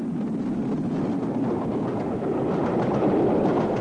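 Steam-hauled passenger train running past: a steady noise of wheels on the rails that grows louder as the coaches come by, with a run of sharp clicks from the wheels over the rail joints from a little past halfway.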